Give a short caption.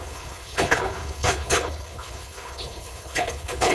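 Kitchen utensils and cookware clinking and knocking together: about ten sharp, irregular clinks over a low steady hum.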